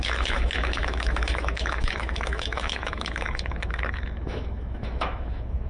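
Aerosol spray paint can being shaken, its mixing ball rattling in quick clicks, which stop about three and a half seconds in and give way to a few light handling knocks.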